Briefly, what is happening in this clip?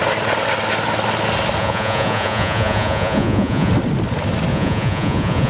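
Sikorsky S-76 air ambulance helicopter coming in to land: turbine whine and rotor noise running steadily.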